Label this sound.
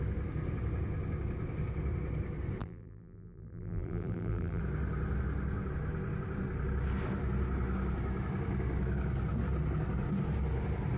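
outboard motor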